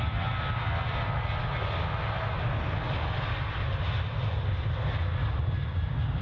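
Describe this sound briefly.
Jet engines of a Ryanair Boeing 737-800 (CFM56 turbofans) running loud and steady as the airliner rolls along the runway past the listener, a deep rumble under a steady whine.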